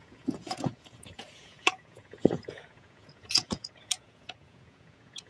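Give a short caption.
Scattered light metallic clicks and rattles of a 12-gauge pump-action shotgun being handled and readied for a shot.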